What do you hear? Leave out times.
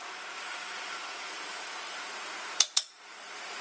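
Steady whirring hiss of an induction cooktop's cooling fan running under an empty wok.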